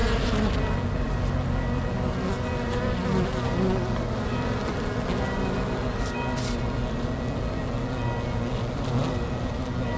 Langel, Köln, Deutschland - Bienen Anfang Oktober / Bees at the beginning of October
Die Sonne ist von den Bienenkästen verschwunden, die meisten Bienen sind auf dem Weg in den Stock. Viele haben einen weißen Rücken von den Blüten des großen Springkrautes, dass jetzt noch blüht. Im Hintergrund läuten die Kirchenglocken im Dorf.
The sun has disappeared from the beehives, most bees are on the way back to the hive. Many have a white back of the flowers of the bee-bums [Impatiens glandulifera] that still flourishes. In the background the church bells are ringing in the village.
3 October 2014, 18:15